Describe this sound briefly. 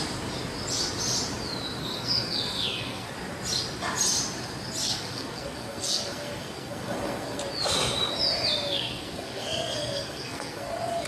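Small birds chirping in sharp, repeated high notes, with a few short descending calls later on, over a steady high insect whine.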